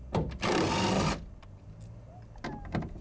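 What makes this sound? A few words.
power drill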